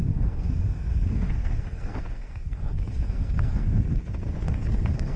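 Wind buffeting the helmet camera's microphone as a mountain bike rides fast down a dirt trail: a loud, steady low rush, with scattered short clicks and rattles from the bike.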